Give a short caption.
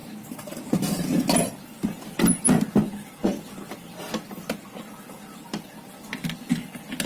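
Scattered knocks and clatter of a rice cooker's metal inner pot being handled and set into the cooker, and the cooker's lid being shut.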